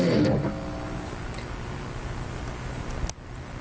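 Behringer Strat-style electric guitar through an amplifier: a played chord is cut off about half a second in, leaving a steady amplifier hiss. A single sharp click comes about three seconds in.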